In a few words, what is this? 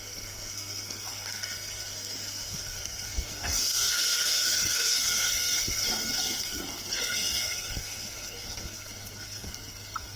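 sizzling pot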